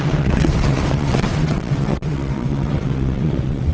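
Quad Yamaha outboard engines of a Hydra-Sports center-console boat running at speed, a steady drone under rushing water and wind on the microphone. The sound breaks off for an instant a little over two seconds in, then carries on.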